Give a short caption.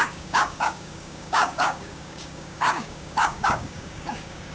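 A dog barking repeatedly, short sharp barks in quick runs of two to four with brief pauses between.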